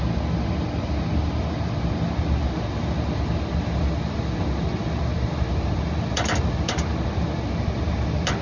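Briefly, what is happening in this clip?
Gas furnace running with a steady low hum, with scattered sharp clicks now and then.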